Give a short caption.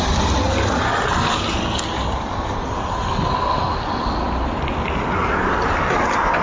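Passing car traffic at a street intersection: a car drives by close.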